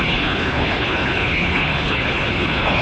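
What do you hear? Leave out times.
Twin jet engines of an Airbus A320-family airliner at takeoff power through the takeoff roll and liftoff.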